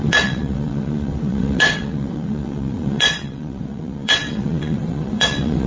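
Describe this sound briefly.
Hand hammer striking red-hot coil-spring steel on an anvil's hot-cut hardy to cut off the excess, each blow ringing the anvil.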